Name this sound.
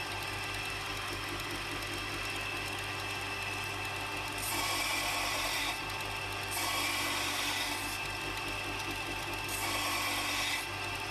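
bench grinder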